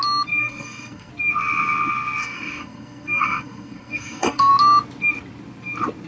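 LEGO Mindstorms robot-arm motors whining in short spurts as the arm is driven from the joystick, with a few sharp plastic clicks in between.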